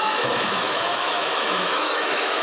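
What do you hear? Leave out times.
Handheld hair dryer blowing steadily on a dog's coat, a constant airy whoosh.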